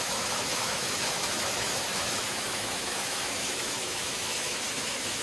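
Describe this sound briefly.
Small waterfall pouring into a shallow rock pool: a steady rush and splash of falling water.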